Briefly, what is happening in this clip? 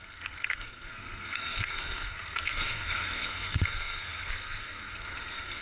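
Skis hissing through deep powder snow, a rush that swells and fades with each turn, dotted with sharp clicks.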